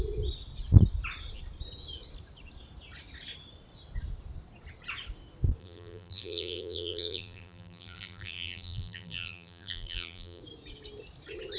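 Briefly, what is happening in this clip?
Small songbirds chirping and trilling in quick runs.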